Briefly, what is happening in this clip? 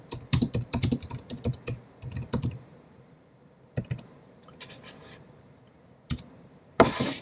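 Typing on a computer keyboard.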